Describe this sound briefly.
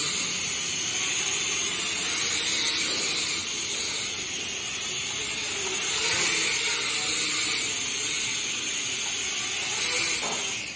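Toy mini quadcopter's small motors and propellers whirring in flight, a high whine over a steady hiss that wavers up and down as the throttle changes.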